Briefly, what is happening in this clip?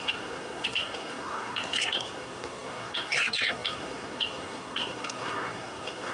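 A flock of budgerigars chirping and warbling.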